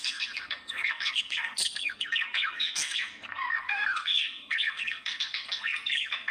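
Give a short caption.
Budgerigar warbling and chattering.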